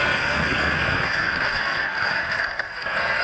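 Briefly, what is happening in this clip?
Remote-control truck's motor and drivetrain running as it drives over grass, picked up by a camera riding on the truck: a loud, steady noise with a high whine.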